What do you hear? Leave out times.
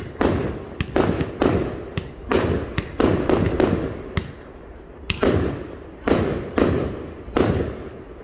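Fireworks display.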